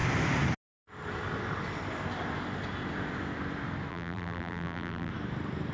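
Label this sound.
traffic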